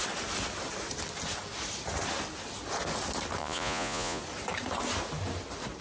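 Fabric of a Moose Knuckles down-filled winter coat rustling as it is handled, in short irregular rustles with a few louder ones partway through.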